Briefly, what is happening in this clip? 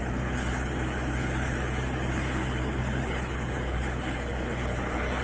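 Camper van driving on the road, heard from inside the cab as a steady drone of engine and road noise.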